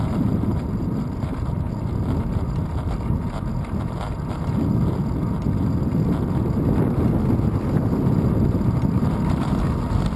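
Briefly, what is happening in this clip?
Wind buffeting and road rumble picked up by a handlebar-mounted GoPro Hero 2 on a moving bicycle: a steady low rumble.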